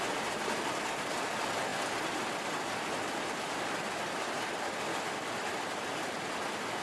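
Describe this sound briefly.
Heavy rain falling steadily: a dense, even hiss of drops with no breaks.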